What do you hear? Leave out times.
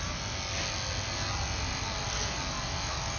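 Steady buzz of electric hair clippers running.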